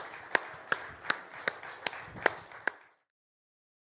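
Hand claps from the audience, a steady run of about three claps a second over faint crowd noise, cutting off suddenly about three seconds in.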